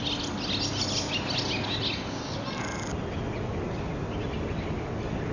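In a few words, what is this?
bird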